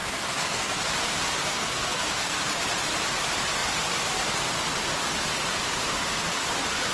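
Water of a small waterfall rushing steadily over rocks close by and falling into a pool: an even, unbroken rush of water.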